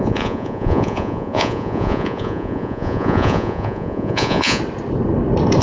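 Plastic LEGO bricks being handled and pressed onto a model: scattered short, sharp clicks and light clacks, two of them close together a little past the middle.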